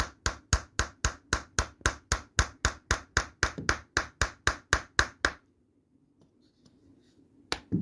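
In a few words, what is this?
mallet and chisel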